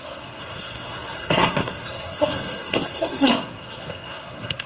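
Kitchen pots and utensils clattering and clinking while being handled and put away: a few separate knocks, the loudest about three and a half seconds in. Near the end a fast, even ticking begins.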